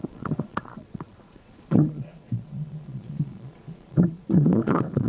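Irregular soft thumps and knocks, with muffled, indistinct voices in the background near the end.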